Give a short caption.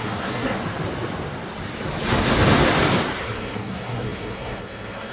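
Ocean surf: waves washing ashore in a steady hiss.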